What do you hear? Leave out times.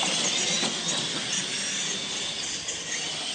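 Electric R/C monster trucks racing on a concrete floor.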